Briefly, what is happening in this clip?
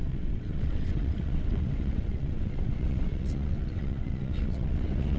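Airflow of a paraglider in flight buffeting the microphone of a selfie-stick camera: loud, steady wind noise, heaviest in the low end, with a few faint clicks.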